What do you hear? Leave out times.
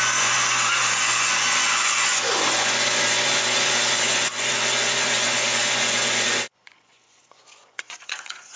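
Bandsaw running and ripping thin strips from a wood board, a steady saw noise.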